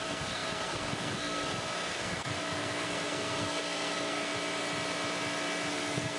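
Surface grinder running, a steady machine hum made of several fixed tones over an even rush, while the table carries the vise base back and forth under the spinning wheel.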